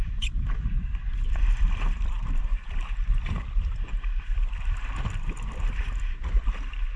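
Wind rumbling across the microphone and sea water slapping and gurgling against a small boat's hull, in an uneven wash with no steady rhythm.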